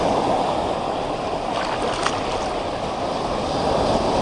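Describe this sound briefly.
Small waves washing over a shallow reef flat, swelling and easing, mixed with wind buffeting the microphone.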